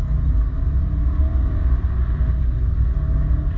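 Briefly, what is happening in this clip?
Subaru Impreza WRX STI's turbocharged flat-four heard from inside the cabin at track speed, revving up and easing off again and again through the gears over a heavy rumble of cabin and road noise.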